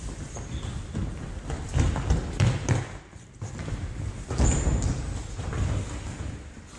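Indoor football game on a wooden gym floor: sharp thuds of the ball being kicked and hitting surfaces, a cluster of them about two to three seconds in and a loud one a little before five seconds, with running footsteps and brief squeaks, echoing in a large hall.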